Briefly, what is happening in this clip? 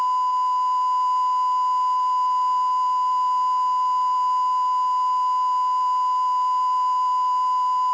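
Videotape line-up test tone played with colour bars.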